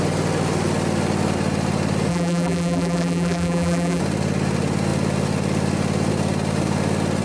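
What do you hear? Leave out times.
Freshly rebuilt Briggs & Stratton Intek 23 hp air-cooled V-twin running steadily.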